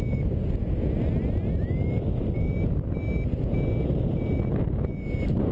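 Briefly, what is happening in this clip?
Flymaster paragliding variometer giving its climb tone.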